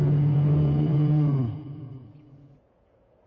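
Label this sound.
roar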